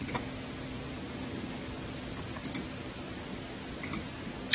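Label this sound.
computer mouse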